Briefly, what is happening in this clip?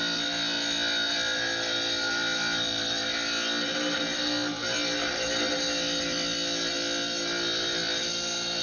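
Small benchtop tile saw running steadily as its blade rips a 1x3 wood strip lengthwise: an even motor whine mixed with the sound of the blade cutting through the wood.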